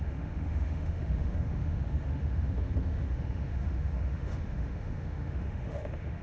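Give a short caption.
Steady low rumble of a Chevrolet Silverado 2500HD's 6.6 L Duramax V8 turbodiesel and road noise, heard inside the cab while the truck drives at about 30 mph.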